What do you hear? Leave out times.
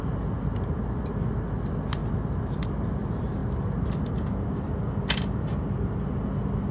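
Steady low hum inside a Hokuriku Shinkansen passenger car standing at a station platform.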